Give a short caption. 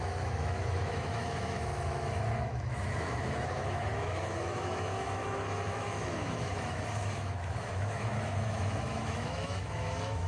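Several demolition derby cars' engines revving up and down over one another as they push and ram, with a few sharp crash impacts among them.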